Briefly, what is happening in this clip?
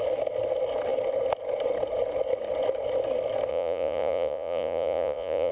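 Steady rush of wind and rolling noise from a cyclocross bike being ridden, picked up by a camera carried on the bike or rider. A few sharp knocks come through.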